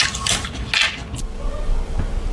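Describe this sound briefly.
Close-miked eating of raw marinated shrimp: shells cracking and being peeled, the meat and marinade sucked from the shell, and chewing.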